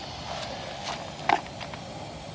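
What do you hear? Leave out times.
Handling noise from the refrigeration hoses and gauge manifold: a few sharp clicks and light knocks.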